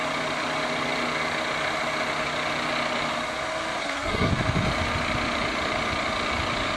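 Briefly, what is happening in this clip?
Corded electric jigsaw running steadily while cutting a curved line through a plywood sheet.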